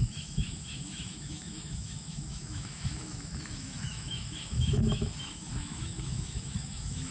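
Steady outdoor insect noise: a constant high drone with a pulsing chirp above it, over a low rumble. A single thump about five seconds in is the loudest sound.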